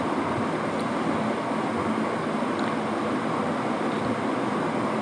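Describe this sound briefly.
Steady, even hiss in the kitchen with no distinct events, as a pot of spiced tomato stock sits on the stove.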